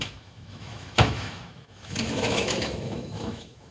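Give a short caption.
A few sharp knocks and clatters.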